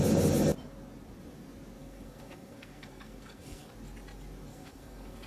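Sandpaper rubbed on a wooden block in rapid short strokes, a loud scratchy rasp that stops abruptly about half a second in. After it, a low steady hum with a few faint scattered clicks.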